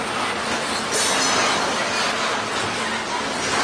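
Double-stack intermodal freight train's well cars rolling past: a loud, steady rumble of steel wheels on rail, with brief higher surges about a second in and near the end.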